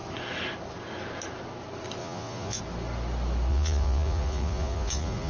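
A few sharp, separate clicks from handling an e-pipe while an 18350 lithium-ion battery is fitted inside it. A low hum comes in about halfway through.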